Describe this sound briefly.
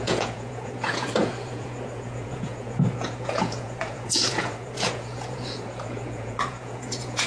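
Makeup compacts and tools being handled: about eight sharp plastic clicks and knocks at uneven intervals, over a steady low hum.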